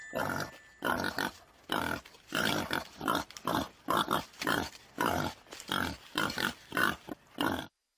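A pig grunting over and over, two or three short grunts a second, stopping abruptly about seven and a half seconds in.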